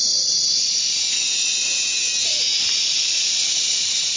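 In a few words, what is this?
insects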